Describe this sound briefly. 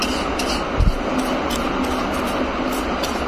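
Steady rushing room noise.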